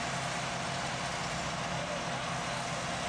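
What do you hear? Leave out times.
Steady engine noise from track-maintenance machinery: a small engine running without let-up.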